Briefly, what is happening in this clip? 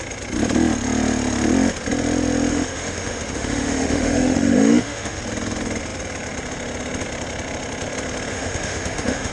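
Enduro motorcycle engine being ridden on a dirt trail, the throttle opening and closing.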